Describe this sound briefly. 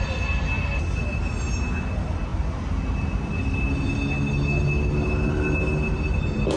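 A train rolling over a railroad overpass, a steady rumble throughout.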